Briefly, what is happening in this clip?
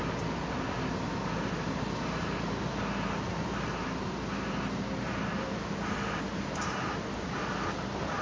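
Heavy diesel machinery running: the engines of a Volvo EC380D crawler excavator and dump trucks, their pitch rising and falling with load.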